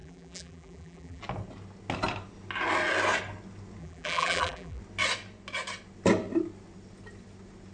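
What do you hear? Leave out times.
Carrot being grated on a stainless-steel box grater.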